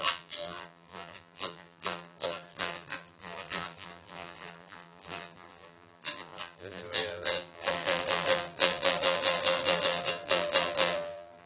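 Metal potato masher repeatedly knocking against the bottom of a stainless steel saucepan as it mashes cooked tomatoes and garlic. The strokes come about two or three a second at first, then speed up in the middle with the pan ringing, and stop shortly before the end.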